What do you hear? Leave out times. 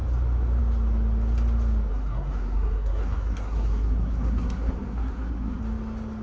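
Diesel bus engine and drivetrain heard from inside the bus as it pulls away and drives on: a deep rumble with a humming whine that steps up and down in pitch.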